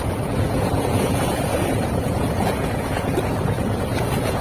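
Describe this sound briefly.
Small sea waves washing and splashing over low shoreline rocks, with wind on the microphone.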